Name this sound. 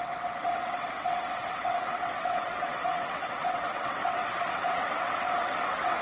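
level crossing bell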